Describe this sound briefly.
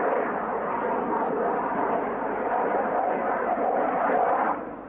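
Twin Rolls-Royce Avon jet engines of a de Havilland Sea Vixen flying past during a display: loud, steady jet noise.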